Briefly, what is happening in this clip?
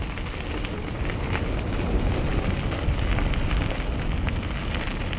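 Bicycle ride heard through a mounted action camera: wind rushing over the microphone and the tyres rolling on the path make a steady rush with many small ticks in it, swelling and easing a little.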